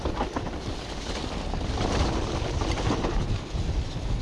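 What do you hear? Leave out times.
Mountain bike on a dirt trail.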